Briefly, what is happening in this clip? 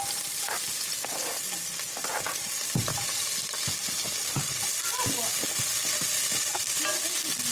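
Chopped onions sizzling in hot butter in a cast-iron Dutch pot. The sizzle starts suddenly as they go in and carries on steadily. A wooden spoon stirring and scraping against the pot adds scattered knocks and clicks.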